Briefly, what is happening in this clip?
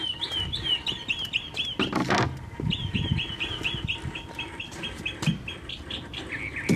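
Songbirds chirping in series of quick downward-slurred notes and a rapid trill.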